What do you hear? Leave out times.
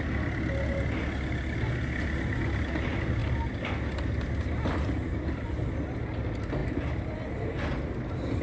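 Small narrow-gauge diesel locomotive's engine running steadily as it hauls a short train of goods wagons slowly past.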